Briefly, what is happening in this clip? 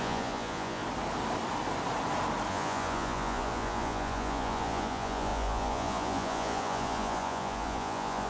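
Steady city traffic noise.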